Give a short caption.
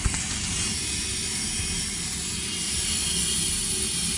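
Steady FM static hiss from a Radmor 5102 TE radio receiver tuned where there is little or no station signal.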